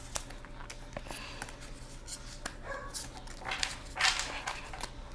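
Pokémon trading cards being handled and flicked one by one off a held stack: a run of soft clicks and card slides, with a longer rustle of the deck about three and a half seconds in.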